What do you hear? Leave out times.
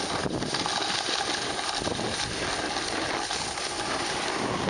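Wind rushing over the camera's microphone on a fast downhill run over groomed snow, mixed with the hiss of sliding on the snow. The rush is steady and loud, starting and cutting off abruptly.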